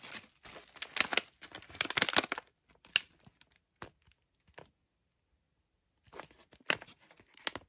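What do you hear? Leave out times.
Plastic and foil MRE ration pouches and the outer MRE bag crinkling and rustling as they are handled, in scattered bursts.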